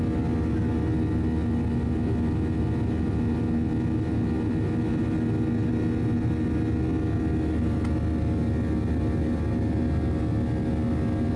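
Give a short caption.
Boeing 737-800 cabin noise during the climb after takeoff. Its CFM56-7B turbofan engines run at a steady loud rumble, with several steady humming tones over it.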